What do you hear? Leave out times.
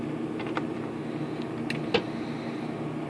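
Technics SL-J33 linear-tracking turntable running its automatic track scan, a steady low mechanical hum with a few light clicks.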